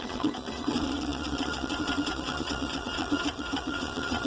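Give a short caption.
High-speed 3D printer running at 400 mm/s with 16 m/s² acceleration: its stepper motors give a rapid stuttering buzz and a pitched whine as the print head darts back and forth in constant quick direction changes.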